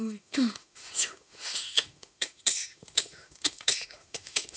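A couple of short vocal sounds from a child at the start, then irregular rustling, swishing and small knocks of handling noise as the camera moves about among the bedding.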